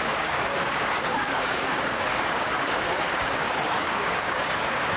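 Outdoor swimming pool ambience: a steady wash of water noise with faint distant voices.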